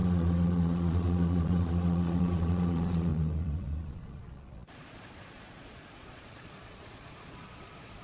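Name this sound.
boat engine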